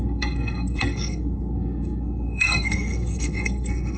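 Metal fork tapping and clinking against a plate: two light taps, then a louder clink about two and a half seconds in that rings on briefly.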